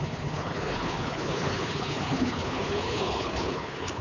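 Steady rumble of road traffic passing by.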